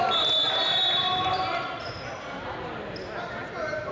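Gym sound during a basketball game: voices of players and spectators echoing in a large hall, with a basketball bouncing. A thin, steady high tone sounds for about a second near the start, and the noise eases off about halfway through.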